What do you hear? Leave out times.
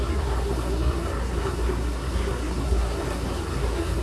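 Alternator test bench running steadily, spinning a J2Fab 300 A extreme-output alternator with an external regulator: an even mechanical drone. The alternator is being brought up to charging output, its current rising as the regulator voltage is turned up.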